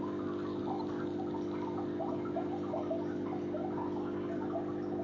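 Aquarium pump humming steadily, with water bubbling and trickling in small irregular blips.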